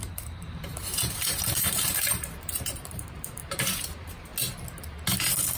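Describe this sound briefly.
Pieces of binchotan charcoal clinking against each other as they are handled: an irregular run of bright, ringing clinks, typical of this very hard, dense charcoal.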